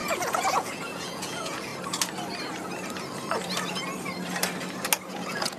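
Scattered short squeaks and small clicks over a steady background hum, with one sharp click near the end.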